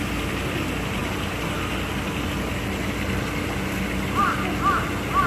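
Steady hiss and low hum of the pool's water circulation, with three short rising-and-falling chirps about half a second apart near the end.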